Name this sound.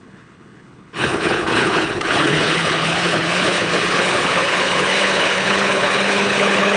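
blender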